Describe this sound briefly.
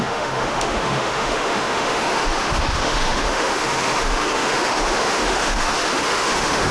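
Shallow creek water rushing and rippling over stones.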